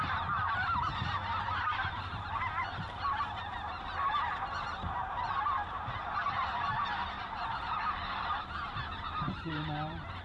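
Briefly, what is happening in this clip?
A large flock of snow geese calling overhead: many high honks overlapping in a continuous clamor with no break.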